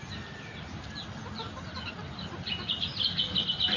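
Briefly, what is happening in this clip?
Birds chirping: many short, falling chirps.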